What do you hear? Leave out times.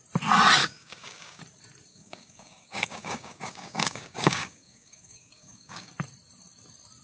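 Knife and cleaver knocking and scraping on a plastic cutting board as a silver barb is trimmed and cleaned.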